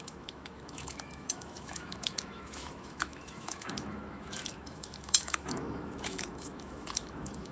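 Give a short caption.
Hands squeezing and kneading a large lump of clear, bubble-filled slime.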